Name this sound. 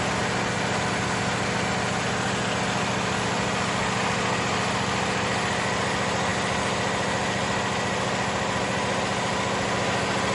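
diesel engine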